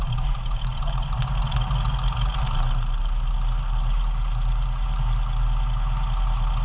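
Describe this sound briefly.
Single-engine light aircraft's piston engine and propeller idling steadily at low power during taxi.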